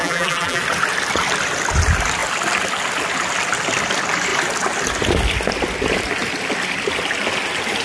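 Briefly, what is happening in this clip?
Shallow mountain stream running over rocks and stones, a steady rush of water, with a few dull thumps now and then.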